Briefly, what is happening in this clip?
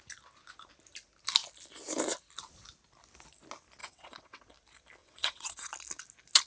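A person eating rice and fish curry by hand: chewing and wet mouth sounds with crunches, in irregular bursts, a few of them much louder.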